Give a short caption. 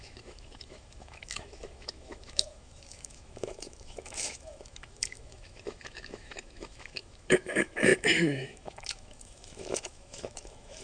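Close-up mouth sounds of biting and chewing boiled corn on the cob: small wet clicks and crunches throughout.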